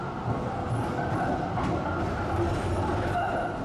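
Melbourne electric tram running past on street rails, a steady rumble of steel wheels on the track.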